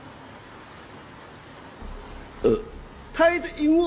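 Steady background hiss, then a short sound that drops in pitch about two and a half seconds in, followed by a person's voice calling out "hey" near the end.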